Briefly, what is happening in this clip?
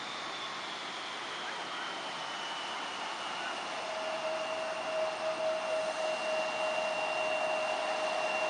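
Airliner jet engines whining at taxi power.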